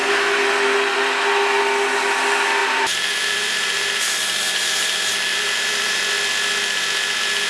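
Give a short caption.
Electric belt grinder and belt sander running steadily while a dagger's handle block is ground on the abrasive belt, the sound changing abruptly several times between takes.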